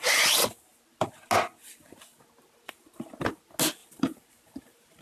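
A cardboard gift box being unpacked by hand: a brief sliding scrape just after the start as the outer sleeve comes off, then a string of separate knocks and taps as the box and its lid are handled.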